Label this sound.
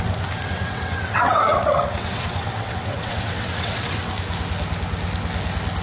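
fowl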